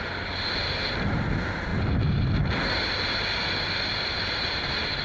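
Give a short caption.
Wind rushing over the microphone while riding a 2018 Honda Grom, with the bike's running engine and road noise underneath. Three heavier gusts buffet the microphone.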